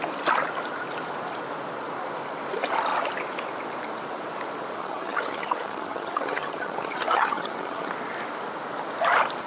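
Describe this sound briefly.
Sea waves washing steadily over rocks.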